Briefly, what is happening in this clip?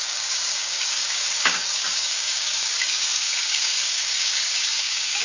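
Hot oil sizzling steadily in a frying pan around freshly added poppy-seed paste and tomato pieces.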